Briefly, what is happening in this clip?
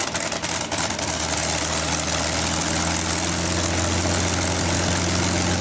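P-51D Mustang's Packard Merlin V-12 engine running on the ground with the propeller turning, just after startup.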